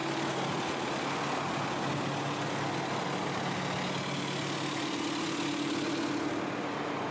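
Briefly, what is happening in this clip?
Nissan TD27ETi four-cylinder turbo diesel idling steadily.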